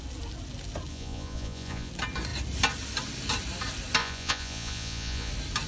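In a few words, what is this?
griddle sizzle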